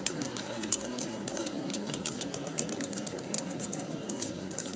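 Irregular light clicks and taps on a small glass bowl as loose nail glitter is mixed in it, over a steady low hum.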